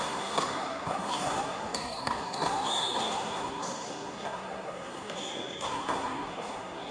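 Handball rally in a large, echoing hall: a small rubber handball slapped by hand and smacking off the wall again and again, with sharp high sneaker squeaks on the court floor between hits.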